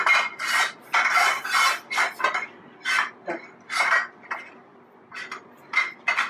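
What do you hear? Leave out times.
Zinc-coated steel stand bars clanking and rattling as they are slotted into the metal leg fixtures.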